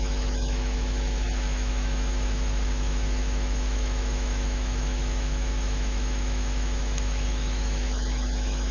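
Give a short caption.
Steady electrical mains hum with hiss.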